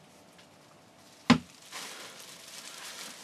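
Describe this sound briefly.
Thin plastic rubbish bag rustling and crinkling as it is handled and shaken out.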